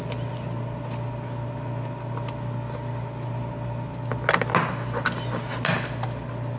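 Small clicks and taps of a folding knife being worked apart by hand, a pointed hobby tool at the handle, with two sharper metallic clicks about four and a half and five and a half seconds in as the aluminium handle scale comes loose. A steady low hum runs underneath.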